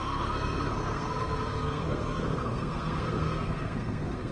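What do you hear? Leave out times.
Motorcycle riding along a highway.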